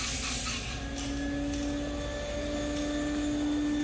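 Air hiss of a paint spray gun that cuts off about half a second in, followed by a steady motor hum that slowly grows louder.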